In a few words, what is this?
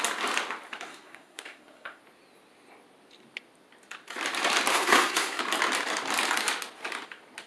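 plastic bag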